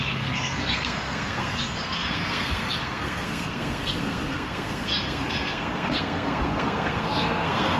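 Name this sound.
bird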